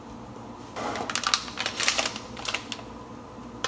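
Rapid crinkling and clicking of a cardboard brownie mix box and kitchen containers being handled, busiest between about one and three seconds in, with a few more clicks near the end.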